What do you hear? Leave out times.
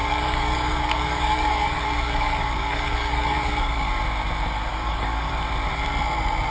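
Dirt bike engine running, its pitch rising and falling as the throttle opens and closes.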